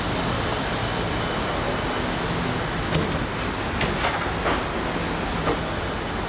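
Siemens Combino D2-class low-floor tram approaching along street track, its running gear rumbling steadily with a faint low hum, over road traffic noise. A few sharp clicks come about halfway through.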